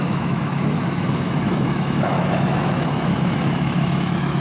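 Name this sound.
aircraft engine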